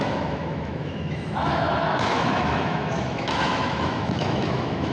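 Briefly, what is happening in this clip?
Badminton play in an echoing hall.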